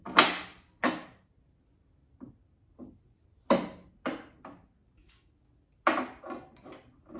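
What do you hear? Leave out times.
Square steel tubing being shifted and set down on a steel welding table top: a string of separate clanks, knocks and scrapes of steel on steel, some sharp and some drawn out, with short pauses between them.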